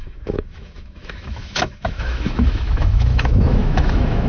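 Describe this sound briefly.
Sounds of getting into an SUV: scattered clicks and knocks.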